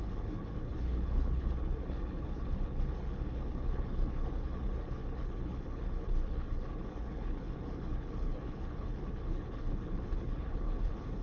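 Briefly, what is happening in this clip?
Steady low rumble of a car driving at road speed, tyre and engine noise heard from inside the cabin.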